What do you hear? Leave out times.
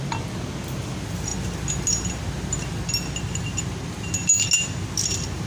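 Steel flange bolts and nuts clinking against each other and the concrete floor as they are handled and piled: a series of short, ringing metallic clinks, over a steady low hum.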